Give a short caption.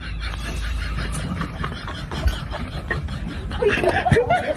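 People laughing and chuckling over general crowd noise.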